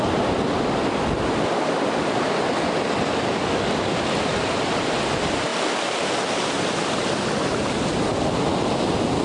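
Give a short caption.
Ocean surf breaking and washing up the sand, a steady rushing, with wind buffeting the microphone.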